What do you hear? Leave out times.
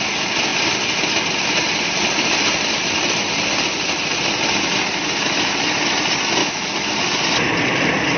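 Engine-driven corn sheller running steadily, a continuous unbroken machine noise.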